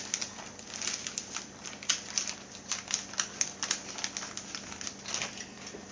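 Gallon zip-top plastic bag crinkling and crackling in irregular sharp bursts as hands press the air out of it and work its zipper closed.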